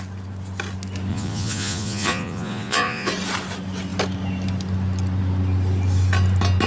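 Garden trowel scooping compost from a metal plate and scattering it into a plant pot: scraping with a few sharp metallic clinks, two in the middle and a quick cluster near the end, over a steady low hum.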